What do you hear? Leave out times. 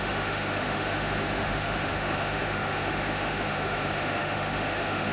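Aquarium aeration running steadily: a low hum with the even hiss of a curtain of air bubbles rising through the water.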